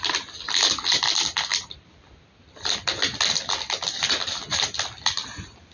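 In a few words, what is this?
pop tube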